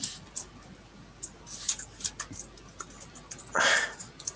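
Computer keyboard keys clicking in scattered, light typing, with a short louder breathy rush of noise about four seconds in.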